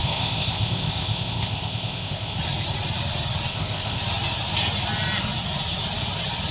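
Steady low rumble of outdoor background noise with a thin, steady high-pitched whine over it; a few faint clicks and a brief run of soft ticks about four and a half seconds in.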